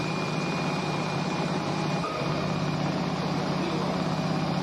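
Automatic CNC sewing and perforation machine running: a steady mechanical hum with a fine, rapid clatter from the needle head punching holes, briefly dipping about two seconds in.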